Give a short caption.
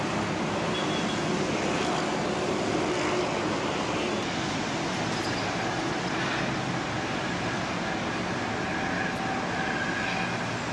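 Steady roar of aircraft engines and airport ground noise.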